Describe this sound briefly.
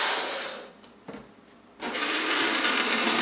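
A rubber balloon being blown up by mouth in four long puffs.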